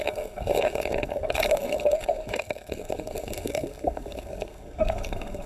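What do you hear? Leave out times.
Underwater recording of stones and gravel being dug through by hand on a riverbed: scraping and clicking of rocks against each other, with several loud dull knocks, over a steady muffled rush of water.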